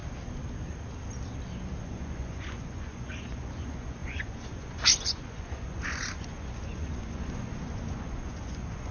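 European starlings calling: a few short faint calls, then a loud sharp squeal about halfway through, followed about a second later by a harsh rasping call.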